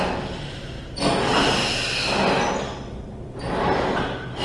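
Pilates reformer footwork exercise: rushing, hiss-like swells of sound, one starting about a second in and another near the end, as the carriage is pressed out and returned with paced breathing.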